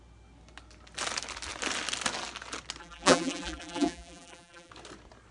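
A chip bag crinkling as it is handled, starting about half a second in and lasting a few seconds, with one sharp crackle in the middle.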